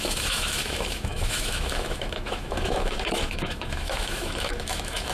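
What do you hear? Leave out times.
Hands unsealing and opening a cardboard trading-card hobby box and its wrapped packs: crinkling and tearing of plastic wrap, with scattered sharp taps and knocks of cardboard being handled.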